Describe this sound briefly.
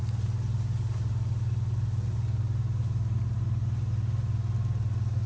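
Off-road vehicle engine running at a steady speed while driving through tall grass, a constant low drone.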